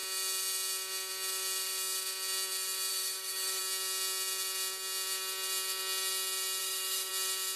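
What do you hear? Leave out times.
AC TIG welding arc on thin aluminum, from an Everlast 210EXT inverter set to a triangular waveform, buzzing steadily at one pitch throughout.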